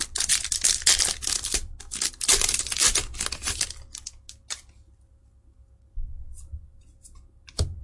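A foil Weiss Schwarz booster-pack wrapper being torn open and crinkled by hand, a dense crackling for about four seconds. It then goes almost quiet, with a couple of light taps near the end as cards are handled.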